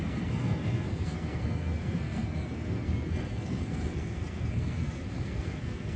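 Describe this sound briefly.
Freight train of tank wagons rolling past close by: a steady rumble of wheels on the rails.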